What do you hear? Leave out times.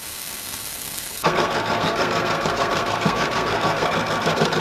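Small milling machine running with a steady motor whine as an end mill cuts along the edge of a clamped metal bar, with cutting chatter.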